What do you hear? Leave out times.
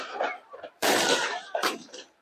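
Aerial fireworks bursting overhead.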